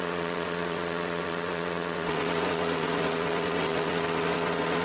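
Steady machine hum of the EGR-cooler flushing device's pump running as it draws the cleaning solution through, growing a little louder about two seconds in.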